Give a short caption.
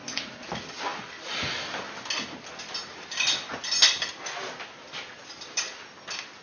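Metal clinking and rattling from the buckles of moving straps as they are handled, with scattered knocks.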